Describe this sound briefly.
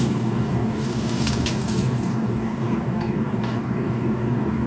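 A steady low hum, with a few short clicks of a spatula against the wok of simmering beef and radish broth.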